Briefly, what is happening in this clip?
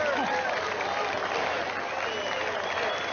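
Large crowd applauding steadily, with scattered voices calling out over the clapping.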